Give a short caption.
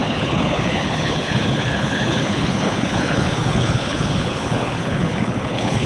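Steady wind rumble buffeting the microphone as it moves along, with a faint wavering whine in the background.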